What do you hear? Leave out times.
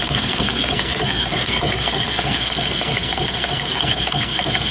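Stuart "James Coombes" model table engine running on steam.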